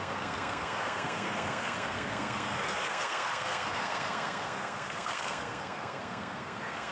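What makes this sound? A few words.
ocean waves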